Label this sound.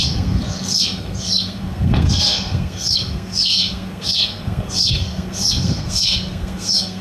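bird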